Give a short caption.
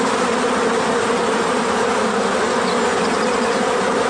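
A steady, unchanging buzzing drone, insect-like in character, with a few brief ticks scattered through it.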